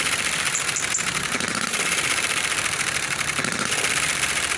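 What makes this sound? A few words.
model engine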